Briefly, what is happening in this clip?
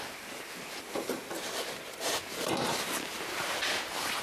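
Screwdriver and pliers working at a brake hose's metal retaining clip: a few sharp clicks and knocks of metal on metal.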